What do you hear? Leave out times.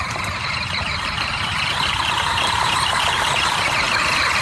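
Axial SCX10 RC crawler's electric motor and geartrain whining as the truck drives, the high whine coming and going with the throttle in several spells with short pauses.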